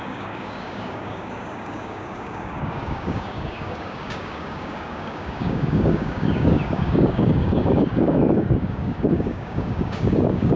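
Steady outdoor background noise with a few faint bird chirps; a little past halfway in, gusty wind starts buffeting the microphone and becomes the loudest sound.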